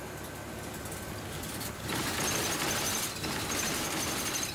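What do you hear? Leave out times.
Steady road and tyre noise heard from inside a vehicle moving along a highway.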